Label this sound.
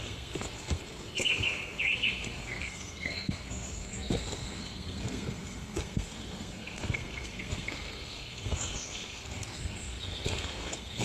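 birds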